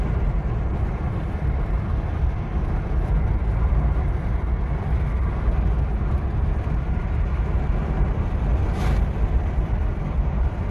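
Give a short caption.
Steady low rumble of a moving car: engine and road noise.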